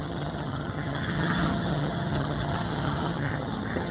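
A low engine rumble, like a motor vehicle, swells about a second in and carries on, its pitch rising and falling. A single sharp knock comes right at the end.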